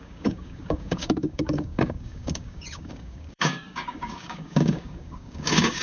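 A sailboat's steel steering cable drawing over a steering-system pulley sheave that had seized and has just been lubricated, with irregular clicks, knocks and creaks from the moving steering gear. The sound drops out briefly about three and a half seconds in.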